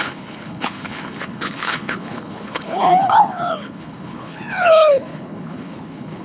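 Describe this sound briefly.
Weeds being torn out of dry, gritty soil by hand, heard as scattered scratching and crunching.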